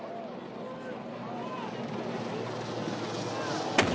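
Crowd chatter over a background noise that grows steadily louder, then a single sharp blast of a howitzer firing a blank round in a 21-gun salute at the very end.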